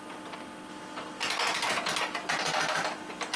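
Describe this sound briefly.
Typing on a 1993 IBM Model M buckling-spring keyboard.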